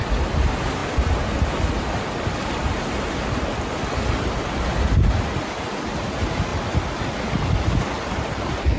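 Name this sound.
creek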